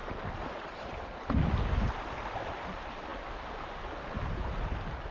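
Shallow river riffle rushing steadily over rocks, with a low thump about a second in.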